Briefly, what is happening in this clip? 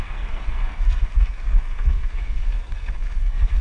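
Wind buffeting the microphone of a camera on a mountain bike rolling down a dirt ridge trail, a gusty rumble throughout.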